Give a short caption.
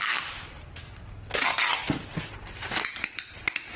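Packing tape torn off a handheld tape dispenser in repeated rasping rips, short and longer, while cardboard boxes are sealed, with rustling of cardboard, plastic wrap and leaves between the strips.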